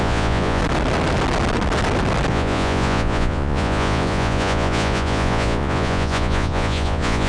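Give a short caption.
Loud, steady wind rush buffeting the microphone, from riding along on a road bicycle at speed.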